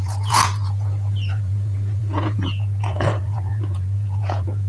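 Close-miked crunching as a kerupuk cracker is bitten and chewed: a loud crunch just after the start and another about half a second in, then quieter chewing with small crackles. A steady low electrical hum runs underneath.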